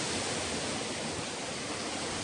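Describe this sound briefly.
Steady, heavy rush of wind-driven rain in a hurricane rain band, an even roar that neither rises nor falls.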